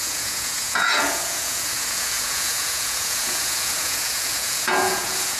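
Onions, peas and carrots sizzling in butter on a Camp Chef flat-top griddle, a steady hiss. A metal spatula scrapes across the steel once about a second in and three more times near the end as the vegetables are spread out.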